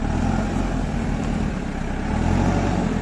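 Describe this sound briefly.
Diesel engine of a wheeled front-loader tractor running as the machine drives past at close range.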